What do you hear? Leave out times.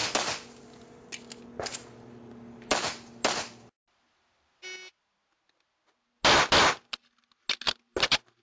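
Shot-timer beep.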